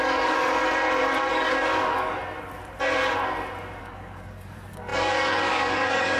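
Approaching diesel locomotive's multi-chime air horn blowing a chord: a long blast that fades out, a short blast, then another long blast. This is the long-short-long pattern of the grade-crossing signal.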